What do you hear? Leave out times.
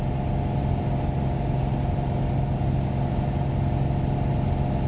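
Light single-engine aircraft's engine and propeller running at a steady cruise, an even, unchanging drone heard from a camera mounted outside the airframe.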